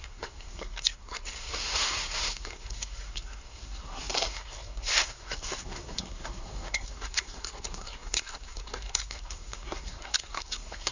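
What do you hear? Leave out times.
Close-up eating sounds: crisp crunches and bites of a flaky fried flatbread, wet chewing, and several drawn-out slurps of glass noodles.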